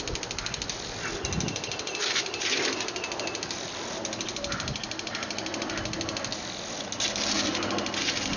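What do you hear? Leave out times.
Impact lawn sprinkler ticking rapidly and steadily as it sprays, its jet chattering.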